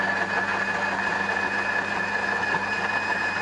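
Electric juicer-blender motor running steadily at full speed, grinding a wet spice-and-herb masala paste in its jar, with a constant high whine over the motor hum.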